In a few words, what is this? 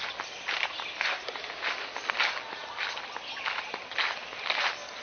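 footsteps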